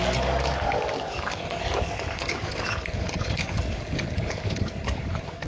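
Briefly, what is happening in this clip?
Horse's hooves clip-clopping at a walk on a packed gravel road as it pulls a carriage.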